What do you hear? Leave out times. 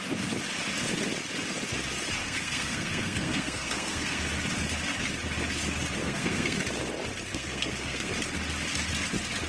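Kubota DC70 Plus combine harvester running steadily as it cuts rice: a continuous engine and machinery drone with a dense mechanical noise from the cutter and threshing drum.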